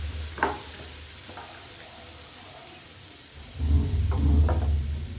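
Ragi dosa batter cooking in a hot nonstick pan on a gas stove: a light sizzle with a few short crackles, over a low rumble that grows louder about four seconds in.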